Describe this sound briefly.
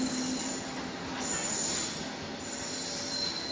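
Indian Railways freight train of covered wagons rolling past behind an electric locomotive.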